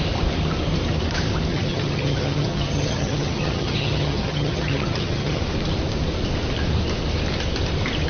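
Steady rain, a continuous patter with many scattered individual drops ticking.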